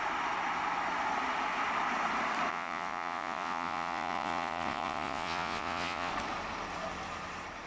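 1961 Ford Galaxie Sunliner convertible driving past: engine and tyre noise swell as it approaches, peak about four and a half seconds in, then fade as it moves away, cutting off abruptly near the end.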